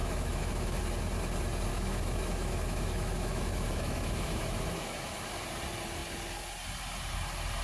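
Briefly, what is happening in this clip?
Scania R560 V8 diesel engine running steadily, powering the hydraulics of the truck-mounted Fassi F245A crane as the boom is unfolded and raised.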